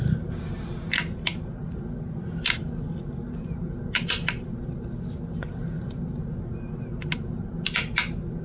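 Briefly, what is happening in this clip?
Magnetic bean slider fidget being slid back and forth, its halves snapping into their magnetic click positions: irregular sharp clicks, some in quick pairs or threes.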